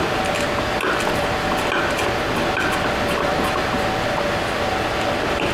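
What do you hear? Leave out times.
Screwdriver, small screws and hand tools clicking and clinking against the inverter's finned metal case and the bench, in a string of irregular sharp taps and knocks.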